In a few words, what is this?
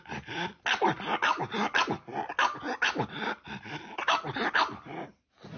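dog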